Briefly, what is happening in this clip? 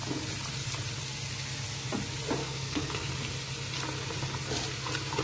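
Onions frying in oil in a non-stick pan, a steady sizzle, with a few faint light knocks as chunks of sponge gourd are dropped in.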